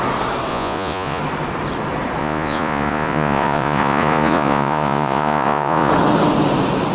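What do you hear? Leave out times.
Outdoor ambience with a vehicle passing by.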